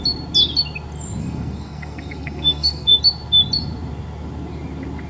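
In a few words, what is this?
songbird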